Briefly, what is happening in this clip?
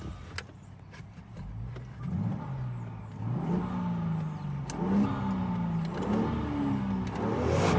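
Land Rover Defender 110's engine revved in Park.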